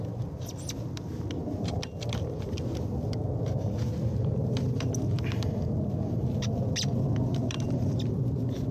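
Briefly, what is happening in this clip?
A utility knife blade cutting and scraping old sealant around an RV roof skylight flange: scattered scratchy clicks over a steady low rumble.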